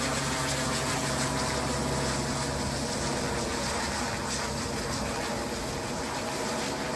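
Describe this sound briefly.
Helicopter flying overhead while carrying sling-loaded linemen on a long line: a steady drone of rotor and engine with a low, even hum.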